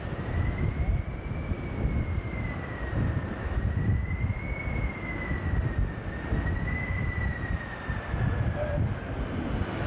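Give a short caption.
Boeing 767 turbofan engines on approach: a steady jet whine whose pitch rises and falls several times as thrust changes, over gusty wind rumbling on the microphone.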